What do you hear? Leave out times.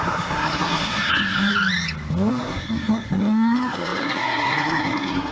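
Classic rally cars driving past one after another on a rally stage, their engines revving hard, pitch climbing and dropping again and again through gear changes.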